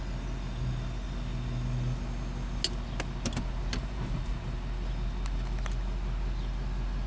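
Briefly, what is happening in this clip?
GMC Sierra pickup engine idling, heard from inside the cab as a steady low rumble.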